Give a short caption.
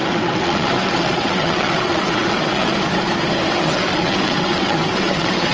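Steady drone of a pusher boat's diesel engines with churning water, heard from above in the lock chamber.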